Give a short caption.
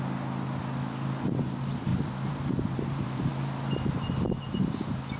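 Outdoor ambience of steady distant road traffic, with irregular rustling steps through grass in several spells and short high bird chirps now and then.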